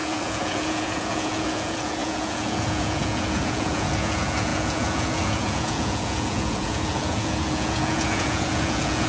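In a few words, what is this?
tractor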